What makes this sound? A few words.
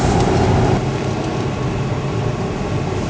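car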